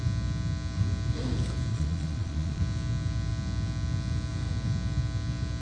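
Steady electrical buzz and hum carried on the sound feed, with many evenly spaced overtones and a low, uneven rumble beneath; a faint brief sound about one and a half seconds in.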